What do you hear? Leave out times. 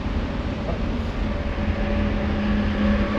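Street traffic noise: a steady low rumble of vehicles.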